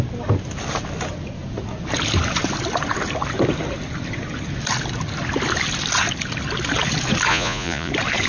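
A small wooden outrigger canoe being paddled: water swishing and dripping with the strokes, and a sharp knock about every second and a quarter.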